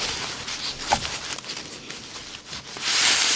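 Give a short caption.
Close-miked rustling of a hairdresser's cloth cutting cape being draped and adjusted around the neck, in repeated soft swells of fabric noise with a few faint clicks.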